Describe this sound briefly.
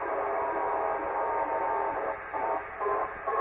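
Radio receiver hiss with a single whistling tone that slowly wanders up and down in pitch: a satellite's carrier, taken to be the MaSat-1 CubeSat's, drifting with Doppler shift. The signal fades in brief dropouts several times.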